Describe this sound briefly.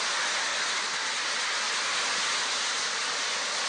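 Doppstadt SM518 Plus trommel screen running: topsoil and stones tumbling and rattling through the rotating mesh drum, a loud, steady rushing clatter.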